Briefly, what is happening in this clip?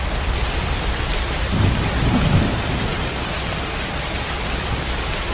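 Steady rain hissing.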